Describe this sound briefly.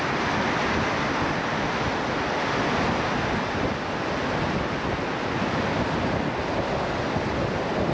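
Steady wind rush on the microphone of a moving BMW R 1150 RS motorcycle, with the bike's running noise under it.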